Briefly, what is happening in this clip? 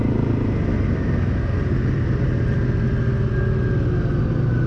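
ATV engine running under way at a steady cruise, its pitch stepping up and down a few times as the rider changes speed.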